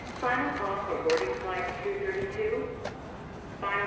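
A wordless voice holding steady pitched notes in short steps, with a couple of faint clicks.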